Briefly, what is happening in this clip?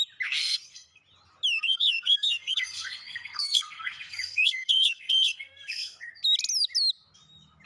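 Oriental magpie-robin singing a long, varied run of quick, high chirps and whistles, broken by a few short pauses.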